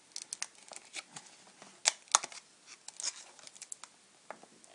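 Clear plastic packaging crinkling and clicking irregularly as hands pry it open and peel off a sticker, with a couple of sharper snaps about two seconds in.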